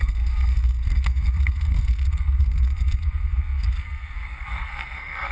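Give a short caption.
Low rumble of a Mango velomobile rolling along, picked up by a camera mounted on its shell, with a few sharp clicks.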